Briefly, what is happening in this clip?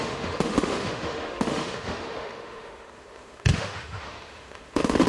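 A 90-shot consumer firework cake firing.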